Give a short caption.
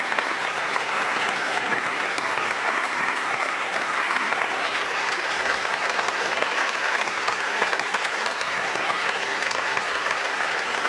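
Large audience applauding steadily after a speech.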